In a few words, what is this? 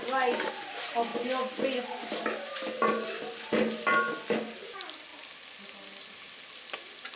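frying meat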